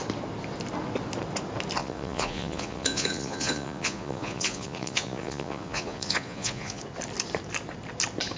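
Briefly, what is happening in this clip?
A person eating, picked up close by a clip-on microphone: chewing and wet mouth smacks heard as many sharp irregular clicks.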